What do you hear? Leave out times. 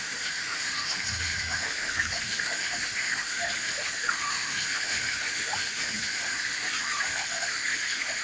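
A small garden pond waterfall, with water running over rocks and splashing steadily into the pond, a bright even splashing with small droplet splashes scattered through it.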